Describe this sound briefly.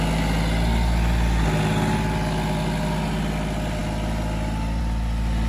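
John Deere utility tractor's diesel engine running steadily while pulling a cultivator through wet, muddy soil.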